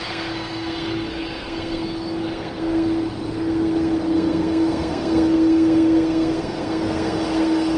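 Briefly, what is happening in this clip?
Airbus A330-300 jet airliner taxiing, its engines running at low power.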